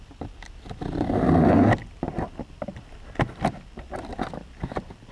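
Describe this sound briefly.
Cardboard shipping box being opened.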